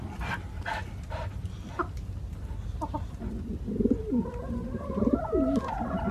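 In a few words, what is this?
pigeon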